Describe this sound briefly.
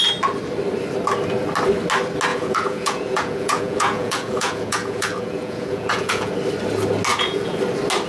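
A gas forge's burner running with a steady drone.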